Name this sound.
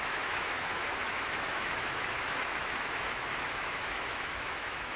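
audience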